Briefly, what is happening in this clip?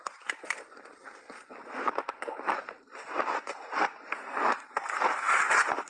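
Close-miked crunching of shaved ice being chewed in big mouthfuls, dense crackling clicks, mixed with a metal spoon scraping and scooping through a bowl of shaved ice coated in milk powder and matcha.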